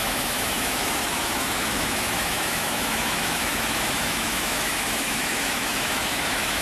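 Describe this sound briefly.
Road traffic on a rain-wet road.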